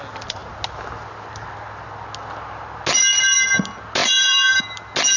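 A little past halfway, a Smith & Wesson 610 revolver fires three shots about a second apart. Each shot is followed by the bright ring of a hit steel plate.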